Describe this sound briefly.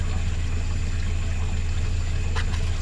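A steady low rumble with faint trickling water and a few light clicks.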